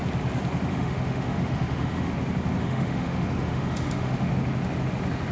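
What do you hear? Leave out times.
Honda Monkey 125's single-cylinder four-stroke engine idling steadily.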